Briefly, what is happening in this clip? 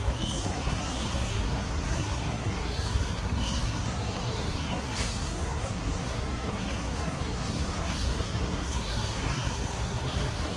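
Urban park ambience: a steady low rumble of distant city noise, with many short bird chirps and calls scattered throughout.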